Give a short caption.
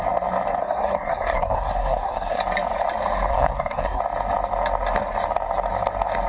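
Polaris RZR 1000 side-by-side's parallel-twin engine running at a steady drone as it drives along a shallow creek bed.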